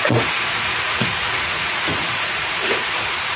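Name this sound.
mixing bowl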